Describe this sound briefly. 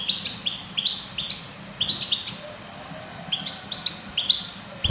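European goldfinch singing.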